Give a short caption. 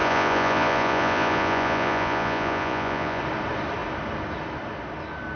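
Steady rushing road noise of a vehicle at speed, with a few steady hum tones in it, fading out slowly.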